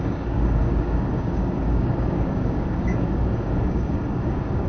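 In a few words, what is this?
car interior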